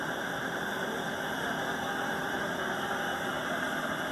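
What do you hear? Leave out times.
Steady engine noise: an even rushing sound with a faint hum underneath.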